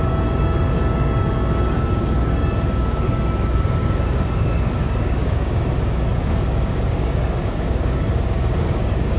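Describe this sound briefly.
Helicopter in level flight heard from inside the cabin: a steady, loud low rumble of the rotor and engine with a thin, steady high whine above it.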